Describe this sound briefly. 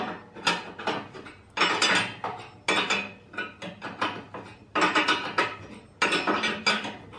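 Ratchet wrench clicking and clinking in short irregular runs as the nuts are worked up the all-thread rods to lift the milling machine's ram.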